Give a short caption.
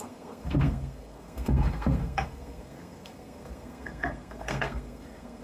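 Small metal parts of a Lucas 16W wiper motor gearbox, the crosshead link and drive cable, clicking and clinking as they are handled and fitted by hand.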